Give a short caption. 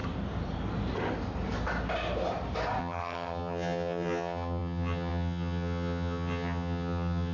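Steel ladle clinking and scraping against a large steel serving tray as siri paye broth is ladled into a bowl.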